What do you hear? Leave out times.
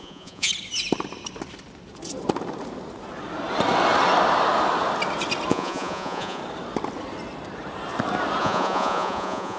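Tennis rally on a hard court.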